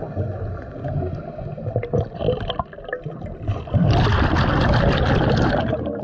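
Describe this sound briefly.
Scuba diver breathing through a regulator underwater.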